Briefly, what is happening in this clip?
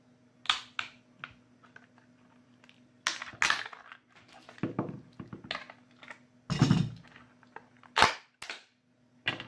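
Plastic shell of a laptop battery pack cracking and snapping as it is pried apart with a screwdriver and pliers. The clicks and cracks come irregularly.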